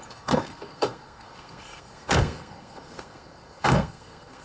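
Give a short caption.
Pickup truck doors being shut.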